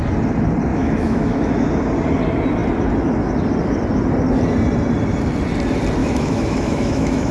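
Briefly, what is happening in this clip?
Road traffic running on the highway bridge overhead: a steady low rumble that swells and eases as vehicles pass, with a few faint clicks.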